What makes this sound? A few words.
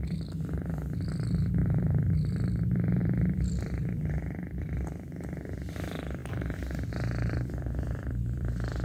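cat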